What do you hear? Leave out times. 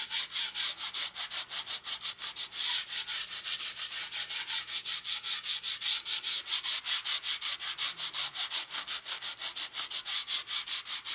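Sandpaper on a hand sanding block rubbing along the wooden edge of a half-hull boat model in quick, even back-and-forth strokes.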